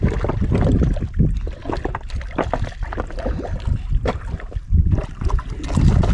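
Wind rumbling on the microphone aboard a fishing kayak, with scattered clicks and knocks from gear being handled and faint water sounds.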